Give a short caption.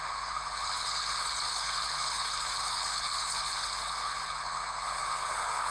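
Hornby HM7000 DCC sound decoder in a W1 'Hush Hush' model locomotive playing its 'fireman's breakfast' effect: a steady frying sizzle, the sound of the fireman's breakfast cooked on a shovel in the firebox.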